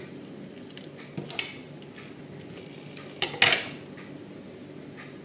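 Kitchen handling sounds as hands work a whole raw duck on a wooden cutting board: a few short knocks and rustles, the loudest about three seconds in.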